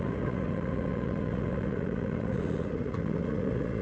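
Motorcycle engine running steadily while riding, without revving up or down.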